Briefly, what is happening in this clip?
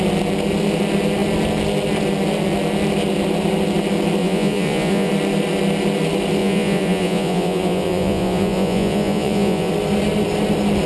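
DJI F550 hexacopter's six brushless electric motors and propellers buzzing steadily in flight, heard loud and close from the camera mounted on the craft.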